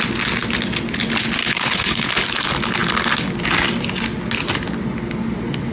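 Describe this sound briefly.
Plastic packaging of cheese slices crinkling as the slices are handled.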